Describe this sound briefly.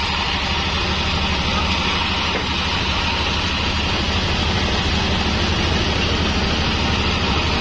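Band sawmill running steadily while sawing wadang wood: a low hum under a bright, even hiss.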